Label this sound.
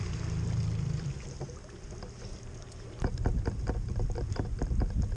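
boat motor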